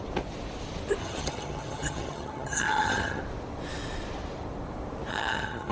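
A woman's sharp, effortful intake of breath with a brief voiced catch as she pushes herself up to sit in bed, about two and a half seconds in, then a softer breath about five seconds in. Two faint clicks come before it.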